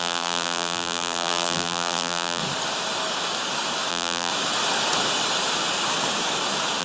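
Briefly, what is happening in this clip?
Steady hiss of rain and wind during a thunderstorm, picked up by a phone microphone.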